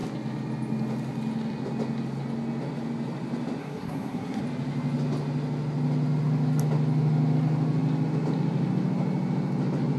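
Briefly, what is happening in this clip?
Inside a KiHa 54 diesel railcar under way.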